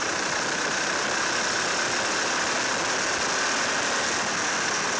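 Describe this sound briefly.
Go-kart engine running hard on a lap, heard from the driver's seat, its pitch rising and falling with the throttle.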